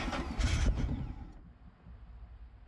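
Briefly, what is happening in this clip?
Mercruiser 3.0 L four-cylinder marine engine being cranked by its starter in three attempts.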